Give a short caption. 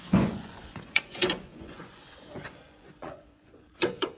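Handling noises.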